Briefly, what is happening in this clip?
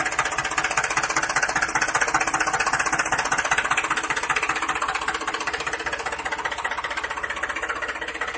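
Steady, fast-pulsing engine-like running sound as the blue toy tractor drives in pulling its trailer.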